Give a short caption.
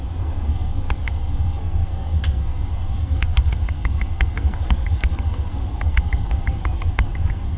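Cabin noise inside a Boeing jet airliner on its approach to land.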